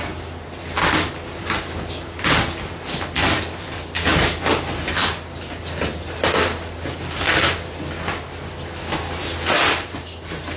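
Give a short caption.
Plastic parcel wrapping and packing tape being cut and torn open by hand.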